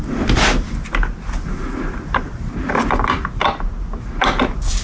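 Hard plastic motorcycle fender being handled and fitted with a bolt: scattered clicks, taps and a short scrape of plastic, with a sharper click about four seconds in.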